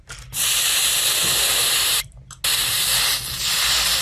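Hot steam iron hissing as a tongue touches its soleplate, in two long stretches split by a short break a little after two seconds in.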